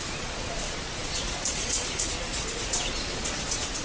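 Small school scissors chopping through a clip-in hair extension in a run of faint, quick, crisp snips, starting about one and a half seconds in. The scissors cut poorly, so they snip again and again at the same lock.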